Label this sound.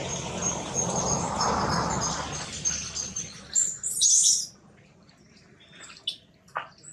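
animal calls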